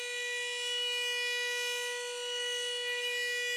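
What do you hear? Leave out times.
Volunteer fire station's alarm siren sounding one loud, steady tone that holds its pitch without rising or falling: a commemorative signal.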